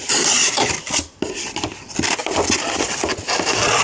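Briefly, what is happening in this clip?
Cardboard shipping box and the figure's plastic-windowed package being handled.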